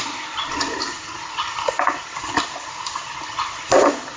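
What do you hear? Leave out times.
USB connector and female-to-female adapter being handled and unplugged by hand, with three sharp clicks.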